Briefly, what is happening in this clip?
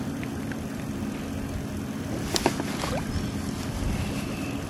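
A steady low mechanical hum under an even hiss.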